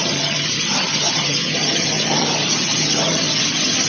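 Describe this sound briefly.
A large knife filleting tuna on a wooden chopping block.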